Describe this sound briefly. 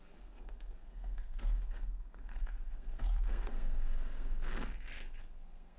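Hand tools working leather: a handful of rough scraping, cutting strokes with short pauses between them.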